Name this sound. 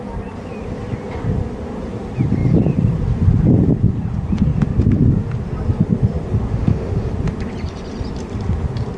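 wind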